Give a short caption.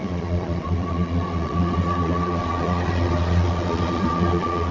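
LNER Class 800 Azuma bi-mode train passing close by: a steady rush and rumble of carriages and wheels on the track.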